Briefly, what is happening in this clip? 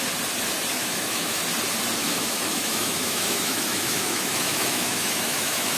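Waterfall falling into a rock pool: a steady, even rush of water.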